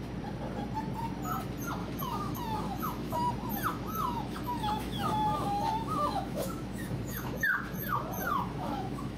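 Forty-day-old puppies whining and squealing at their mother: many short, high cries in quick succession, some sliding up or down in pitch, loudest about seven and a half seconds in.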